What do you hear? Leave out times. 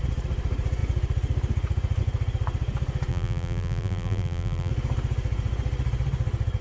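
Motorcycle running steadily down a rough dirt track, with a deep, steady rumble.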